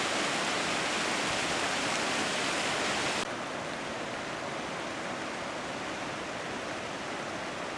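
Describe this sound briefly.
Water rushing over a low river weir and churning below it, a steady rush of falling water. Its level steps up and down a few times.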